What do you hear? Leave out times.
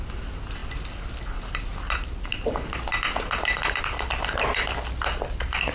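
A spoon stirring a thick, gritty paste of banana, sugar and rice flour in a glass bowl, clinking and scraping against the glass.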